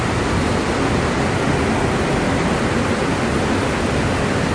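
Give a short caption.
Wind buffeting the microphone.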